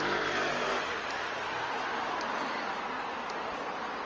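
A motor vehicle's engine hum that stops about a second in, giving way to a steady rush of noise like passing traffic.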